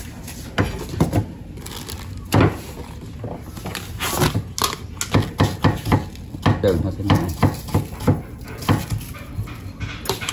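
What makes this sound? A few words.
knocking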